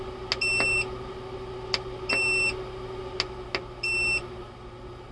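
Keypad of a 3000-watt Growatt hybrid inverter beeping three times, one short high beep about every two seconds, as its DOWN button is pressed to step through the settings menu. Light button clicks fall between the beeps, over a faint steady hum.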